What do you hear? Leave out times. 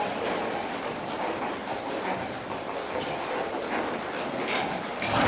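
Ridden horse moving over arena footing.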